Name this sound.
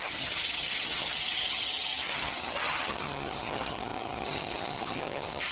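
blow moulding machine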